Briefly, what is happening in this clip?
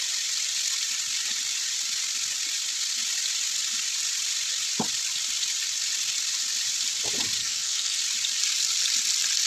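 Seasoned chicken pieces frying in oil in a nonstick pan: a steady sizzling hiss, with a few brief sharp clicks.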